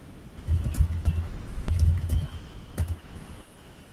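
Computer keyboard being typed on: a handful of scattered key clicks with dull low thumps, mostly in the first three seconds, as a password is entered at a terminal prompt.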